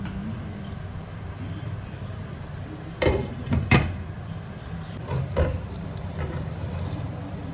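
Glass wok lid being set down over a steaming bowl, a few sharp knocks and clinks about halfway through, over the steady low sound of water boiling in the wok.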